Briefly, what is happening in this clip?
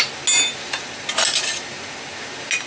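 Metal ladle clinking against the side of a metal pot while stirring simmering clam meat. There are about seven sharp clinks.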